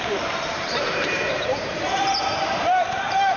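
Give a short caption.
Basketball game on a hardwood gym floor: a ball bouncing and dribbling with many short knocks, under overlapping voices of players and onlookers that echo in the large hall.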